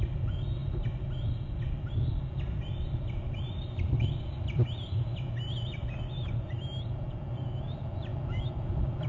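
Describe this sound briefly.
Bald eagle calling.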